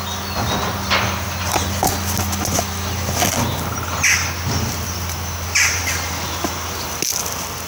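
Geesink Norba refuse lorry's engine running steadily in the distance, with scattered sharp knocks and clatters over it, the loudest about one and a half seconds in.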